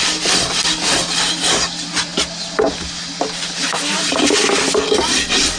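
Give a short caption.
A long, thin wooden rolling pin rolling and rubbing over flatbread dough on a floured wooden board, with irregular sharp knocks as the pin strikes the board. A steady low hum runs underneath.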